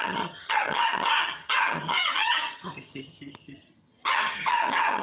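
Puppy barking in a string of sharp, high yaps, with a short pause about three and a half seconds in before a last bark.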